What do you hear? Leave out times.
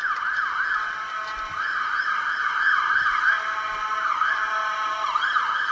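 Emergency vehicle siren yelping in rapid rising-and-falling sweeps, with a stepped alternating tone beneath.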